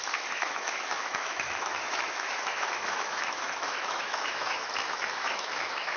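A church audience applauding: many hands clapping together, breaking out all at once and holding steady as an ovation for a performance.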